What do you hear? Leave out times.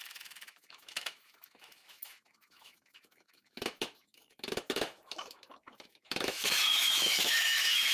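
Door lock handle being worked on.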